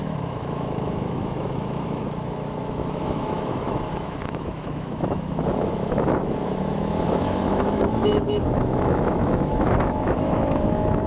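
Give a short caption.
Motorcycle engine running at road speed under a steady rush of wind and road noise.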